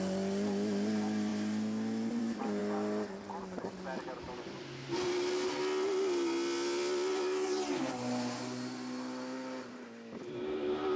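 Ford Escort hill-climb race car's high-revving 16-valve racing engine at full throttle. It holds a high, steady pitch, and the pitch drops abruptly a few times as it changes up a gear.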